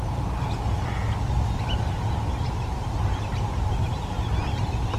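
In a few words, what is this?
birds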